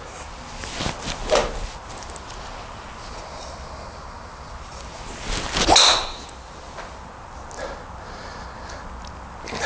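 Ping G400 Max driver, fitted with a shorter 3-wood shaft, swung at a teed golf ball. About six seconds in, a rising swish of the club through the air ends in a single loud, sharp crack as the head strikes the ball.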